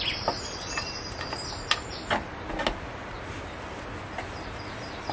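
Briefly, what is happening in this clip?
Small birds chirping and twittering, with a few short knocks and pats from hands kneading dough in a wooden bowl.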